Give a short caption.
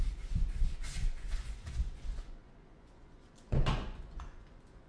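Off-camera handling noises.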